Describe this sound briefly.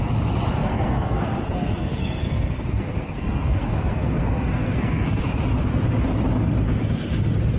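Container freight train rolling past, its wagons making a steady rumble.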